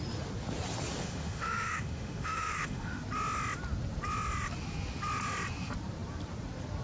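A wild bird calling five times: short, harsh calls about a second apart. Under them runs a steady low background rumble.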